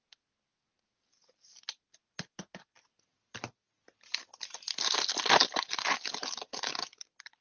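A plastic trading-card pack wrapper is torn open and crinkled by hand. A few light clicks and handling ticks come first, then a loud stretch of tearing and crackling for about three seconds.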